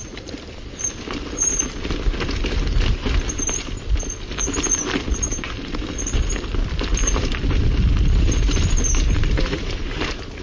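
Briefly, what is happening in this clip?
Mountain bike running fast down a rocky, rooty dirt trail: tyres crunching over stones and roots, with many sharp knocks and rattles from the bike over the bumps. A low rumble on the microphone swells and fades in several surges as the speed changes.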